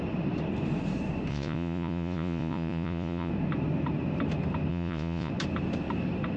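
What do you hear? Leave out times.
Volvo FH 540 truck on the move: its 13-litre six-cylinder diesel and road noise make a steady drone. For the first two-thirds a regular, faint, rapid ticking runs over it.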